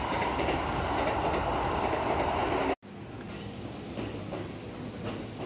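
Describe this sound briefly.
A Kintetsu orange-and-blue limited-express train running past the platform.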